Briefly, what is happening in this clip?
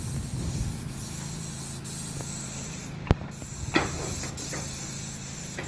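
Paint spray gun hissing steadily as it sprays a first coat of roof paint onto concrete roof tiles, over a steady low hum.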